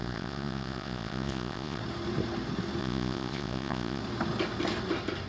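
Small gasoline long-tail boat engine idling steadily, with a few light knocks in the second half.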